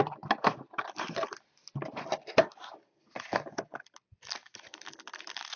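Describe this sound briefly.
Cardboard trading-card box being opened.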